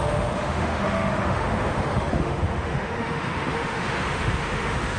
Sound effects > Vehicles
Sun Dec 21 2025 (14)
highway, road